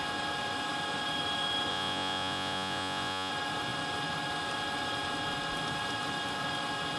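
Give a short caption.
Metal lathe running steadily, a hum made of several steady tones from the spindle drive and gearing.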